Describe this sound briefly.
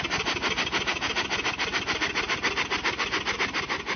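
Ward three-cylinder radial triple-expansion steam engine running under steam: a fast, even beat from the engine over hissing steam.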